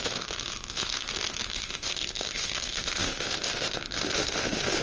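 Thin clear plastic bags crinkling and rustling with many small crackles as hands handle them and pull rubber figure erasers out of them.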